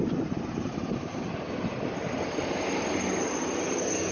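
Distant vehicle noise: a steady rumble with a thin high whine that grows louder from about halfway through.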